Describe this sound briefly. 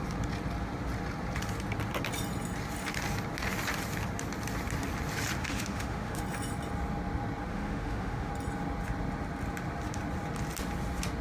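Pattern paper and muslin rustling and crinkling in short scattered bursts as the fabric is smoothed and pressed flat onto the paper by hand, over a steady room rumble with a faint constant whine.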